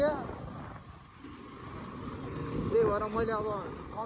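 Motorcycle riding along a road: a steady low engine rumble and rushing noise. Brief talking at the very start and again about three seconds in.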